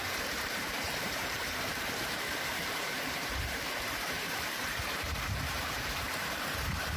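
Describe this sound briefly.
Hot-spring water running and trickling over rocks in a shallow channel, a steady watery rush.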